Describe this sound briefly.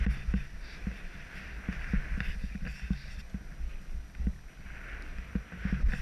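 Snowboard sliding and scraping down choppy snow, with swells of hiss as the edge cuts through the turns and irregular low thuds as the board chatters over bumps, heard close up on a rider-mounted camera.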